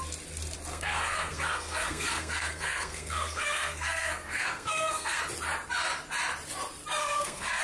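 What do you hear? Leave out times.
Chicken cackling.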